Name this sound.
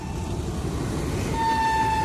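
locomotive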